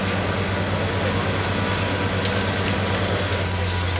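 Steady low drone of a heavy engine running, likely fire-service vehicles at the scene, under a constant hiss and faint crackle from a building fire.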